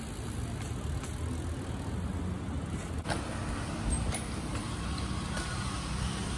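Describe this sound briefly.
Riding BMX bikes through city traffic.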